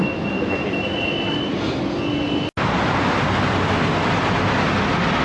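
Steady running rumble inside a moving metro train carriage, with a high whine held throughout. It cuts off abruptly about two and a half seconds in, and steady city street traffic noise follows.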